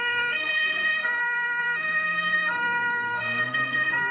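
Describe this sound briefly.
Max B. Martin 2297GM compressed-air two-tone horn on a Mercedes-Benz Sprinter baby intensive-care ambulance, sounding the alternating high-low German emergency signal.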